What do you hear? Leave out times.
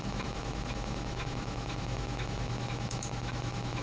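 Steady low electrical hum with even hiss, the noise floor of a desktop recording setup.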